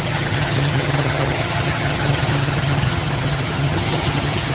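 Motorbike engine running steadily on the move, a low pulsing rumble.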